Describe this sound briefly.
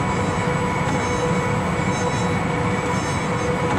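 Amtrak passenger train rolling slowly on jointless track, heard from inside: a steady rumble of wheels and running gear with a constant high whine over it.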